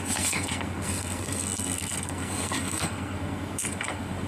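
Paper being handled: notebook pages and loose drawing sheets rustling and sliding, with a few short crackles and taps spread through.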